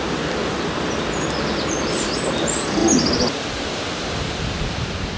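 Storm wind buffeting the microphone and rushing through trees, a steady noise with low rumble, briefly louder about three seconds in. A few faint bird chirps come through about one and a half to three and a half seconds in.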